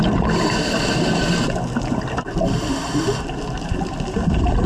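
Underwater rush and gurgle of a scuba diver's regulator and exhaled bubbles, swelling again near the end.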